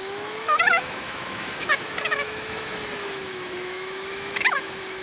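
Suzuki Bandit motorcycle engine running with a steady note that rises in the first second and then holds, under a haze of wind and wet-road noise. Short high squeaks cut in over it about a second in, around two seconds and again near five seconds.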